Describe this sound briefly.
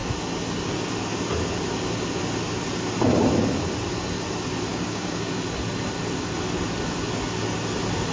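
Toilet tissue band saw cutting machine running.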